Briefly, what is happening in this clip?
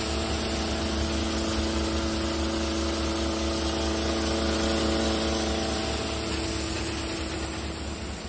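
Multi-crop thresher running steadily as crop is fed in: a loud, continuous mechanical drone with a low hum and a rushing whir from the drum and fan.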